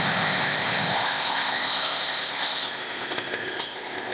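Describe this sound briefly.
A two-stroke gas cut-off saw cuts through asphalt.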